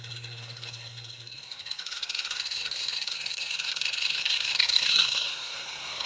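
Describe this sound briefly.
Small 16mm-scale live-steam garden locomotive running past with a fast chuffing hiss from its exhaust.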